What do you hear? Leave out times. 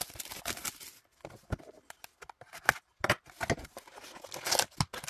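Packaging being torn open and crinkled by hand as a box of Upper Deck MVP hockey cards is unwrapped: a run of irregular tearing rasps, crackles and sharp clicks.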